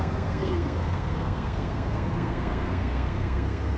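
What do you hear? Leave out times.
Busy street traffic: vehicle engines run steadily in a constant low rumble, with indistinct voices in the background.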